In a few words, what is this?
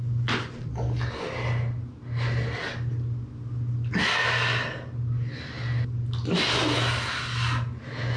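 water tap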